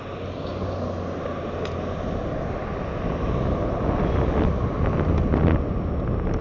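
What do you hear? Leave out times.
Wind buffeting the microphone of a camera mounted on a road bicycle. It grows steadily louder as the bike picks up speed.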